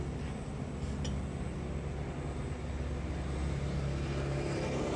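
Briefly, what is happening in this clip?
Low, steady outdoor rumble with a vehicle passing.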